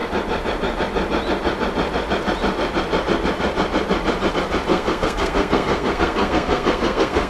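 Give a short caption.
D51 200 class 2-8-2 steam locomotive working hard, its exhaust beating in a fast, steady rhythm of chuffs that grows steadily louder as it approaches.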